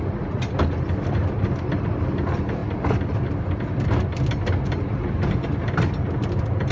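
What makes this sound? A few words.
steam train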